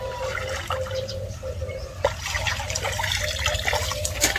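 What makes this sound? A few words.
water splashing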